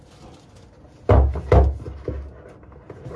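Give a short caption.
Plastic shrink-wrap being slit with a utility knife and pulled off a small cardboard thermostat box: scraping.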